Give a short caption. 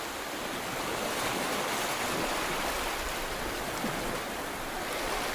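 Gentle sea waves washing at the shore, with wind on the microphone.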